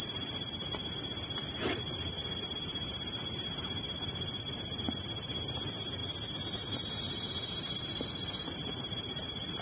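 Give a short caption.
Night-time chorus of crickets and other insects: a constant, shrill, high-pitched drone with several pitches layered together, never letting up.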